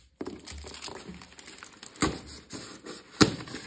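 Cardboard product box handled among plastic packaging: low rustling and crinkling, with two sharp knocks a little over a second apart, the second louder.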